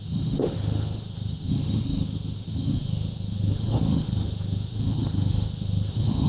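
British Shorthair cat purring close to the microphone: a continuous low rumble that swells and eases in waves. A single sharp knock comes about half a second in.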